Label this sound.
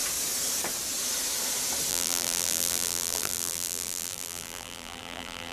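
steam locomotive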